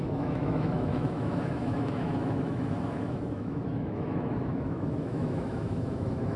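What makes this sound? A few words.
jet aircraft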